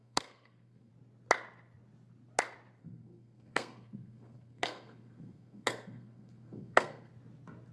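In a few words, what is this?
hand claps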